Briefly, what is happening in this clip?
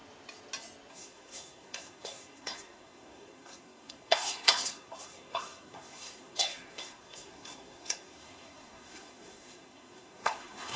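Wooden cooking chopsticks and a frying pan clinking against a ceramic bowl as stir-fried pork and bean sprouts are scraped out of the pan.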